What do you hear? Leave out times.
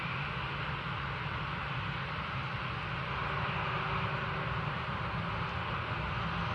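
Airbus A321-211's CFM56 jet engines at taxi power.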